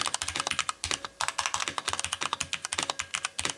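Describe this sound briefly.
Fast typing on a Cherry MX 8.2 TKL mechanical keyboard with linear Cherry MX Red switches: a quick, continuous run of key clacks, with a few brief gaps between words.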